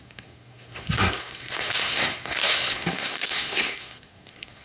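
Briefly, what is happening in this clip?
Slime mixed with clay and floam beads being pressed and stretched by hand, giving off dense runs of sticky crackles and pops. The crackling comes in spells.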